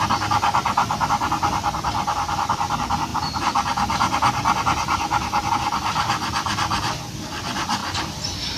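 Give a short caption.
Graphite pencil scratching on paper in quick, short hatching strokes.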